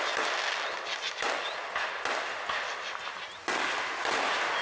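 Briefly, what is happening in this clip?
Aerial fireworks display.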